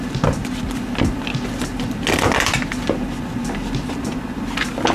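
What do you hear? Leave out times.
Deck of tarot cards being handled and shuffled by hand: scattered soft taps and slides of the cards.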